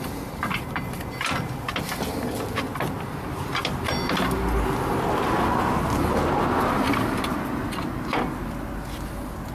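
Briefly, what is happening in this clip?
Metal clinks and knocks of new S-cam air-brake shoes, springs and rollers being handled and worked into place on a drum brake.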